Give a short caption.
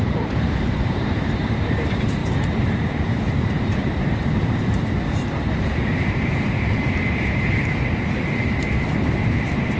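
Cabin noise inside a Shinkansen bullet train running at high speed: a steady low rumble of the train on the rails with a faint steady high whine.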